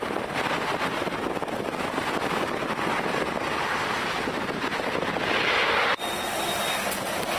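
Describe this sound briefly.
Jet airliner climbing out after takeoff, heard from a distance as a steady rushing roar of its engines.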